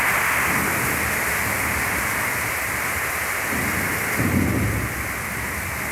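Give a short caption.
Heavy rain pouring steadily.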